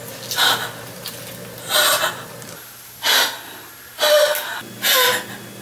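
A woman's sharp gasps, six of them about a second apart, the last two turning into short voiced cries.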